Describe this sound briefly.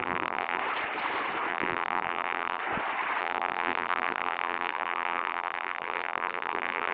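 Small waves breaking and washing steadily onto a flat sandy beach, with a few brief low thumps.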